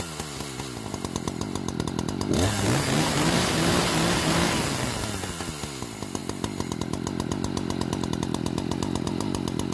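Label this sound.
chainsaw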